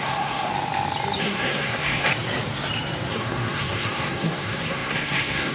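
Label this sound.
bird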